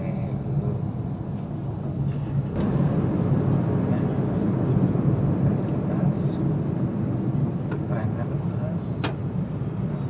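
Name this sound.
car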